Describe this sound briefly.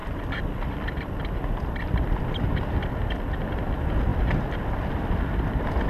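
Mountain bike riding along a dirt singletrack: wind buffeting the microphone over the steady rumble of the tyres on the trail, with scattered sharp clicks from the bike.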